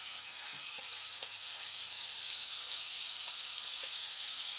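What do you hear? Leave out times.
A chorus of cicadas droning steadily in the summer trees, one continuous high buzz. A couple of faint clicks from handling gear in the kayak.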